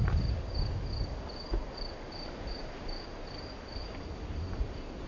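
A cricket chirping steadily and evenly, about three high chirps a second, over a low rumble.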